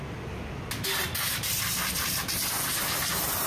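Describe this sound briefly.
A compressed-air blow gun blasts air through a car's panel engine air filter to clean out dust.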